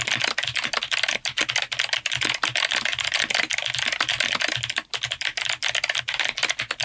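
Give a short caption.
Mechanical keyboard with Kailh BOX Night Firefly clicky switches, MT3-profile PBT keycaps, an FR4 plate and an aluminium case. It is typed on fast, with continuous overlapping clicks.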